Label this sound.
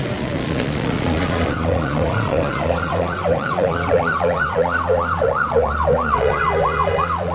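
siren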